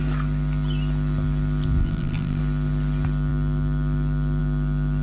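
A steady low hum made of several fixed tones, unchanging throughout, with a couple of faint clicks.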